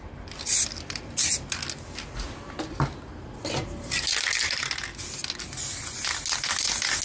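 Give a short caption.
Aerosol spray paint can hissing in many short bursts.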